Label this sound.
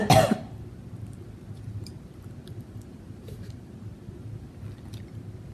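cough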